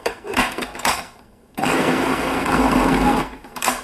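A few sharp handling clicks, then a small countertop food processor runs steadily for about a second and a half, grinding lean ground beef with coconut oil into a sticky paste, and stops. Another click near the end.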